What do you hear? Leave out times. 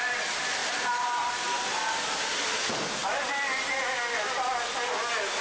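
Firecrackers going off amid a crowd.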